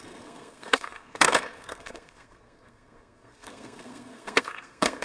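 Skateboard smacking and clattering on asphalt in two clusters of sharp hits, about a second in and again near the end: missed nollie varial kickflip attempts, with the board coming down upside down.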